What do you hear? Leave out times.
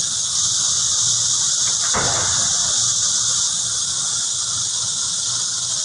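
A steady, high-pitched hiss throughout.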